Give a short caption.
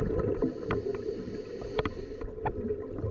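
Scuba diver breathing through a regulator underwater.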